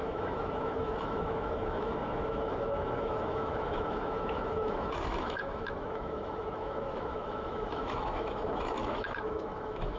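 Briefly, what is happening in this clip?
A bicycle in motion on a paved trail: a steady mechanical whir with a constant hum from the drivetrain and tyres, broken by a few brief louder rattles or bumps.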